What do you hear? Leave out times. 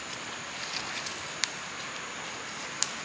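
A few short sharp snaps as kochchi chillies (tabasco peppers) are picked off the bush by hand, with light rustling of the plant's leaves. A steady high-pitched whine runs underneath.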